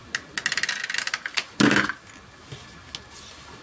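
Stampin' Up! Snail adhesive tape runner laying down tape: a rapid run of small clicks for about a second, followed by one louder knock.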